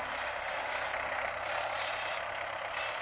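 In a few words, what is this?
tractor engine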